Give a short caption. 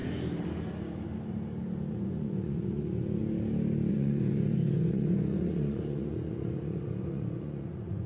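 Street traffic: cars and motorcycles passing one at a time over a steady traffic hum.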